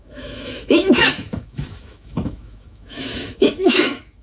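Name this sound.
sneeze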